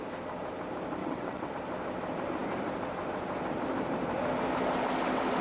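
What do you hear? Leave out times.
Fire trucks' diesel engines running steadily, a constant rumble mixed with hiss.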